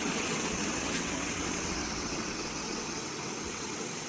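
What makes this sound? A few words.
diesel engine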